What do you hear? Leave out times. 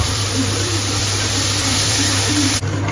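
Curry gravy sizzling in a steel kadai as a paste is poured in and stirred with a steel spatula.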